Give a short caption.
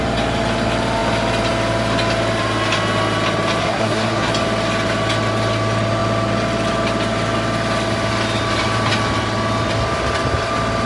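Compact John Deere tractor running steadily under load while pulling a three-point groomer through arena dirt.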